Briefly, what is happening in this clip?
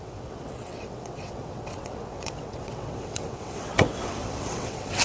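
Scissors cutting a piece of thin cloth.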